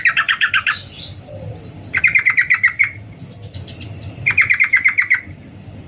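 Female yellow-vented bulbul (trucukan) giving her call to a male: three bouts of rapid repeated 'cuk cuk' chattering notes, about two seconds apart, each about a second long.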